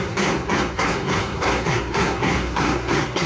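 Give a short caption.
Darjeeling Himalayan Railway B-class 0-4-0 saddle-tank steam locomotive chuffing steadily as it hauls its train.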